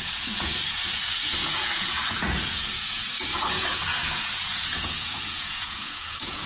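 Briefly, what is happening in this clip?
Beef pieces and nihari spice mix sizzling in hot oil in a metal pot while a spoon stirs them, the masala being fried with the meat. Scattered clicks of the spoon against the pot.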